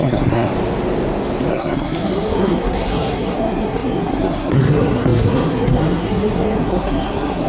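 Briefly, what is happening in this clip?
Basketball bouncing on a hardwood gym floor during a game.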